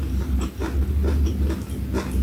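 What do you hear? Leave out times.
Close-miked eating: chewing and mouth clicks, with fingers gathering rice on a plate, making an irregular run of small clicks and taps over a steady low hum.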